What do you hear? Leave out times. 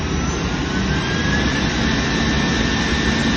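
Roborock E4 robot vacuum powering up.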